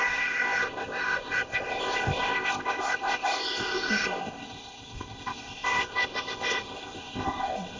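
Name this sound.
car horn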